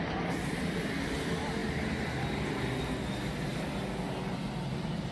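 Several street stock race cars racing on an oval, their engines running loud and steady in a continuous mixed drone as the pack goes by.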